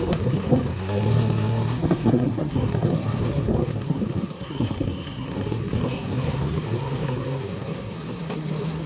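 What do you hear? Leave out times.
JCB 3DX backhoe loader's diesel engine running, its revs rising and falling several times as the loader arm lifts and tips the bucket.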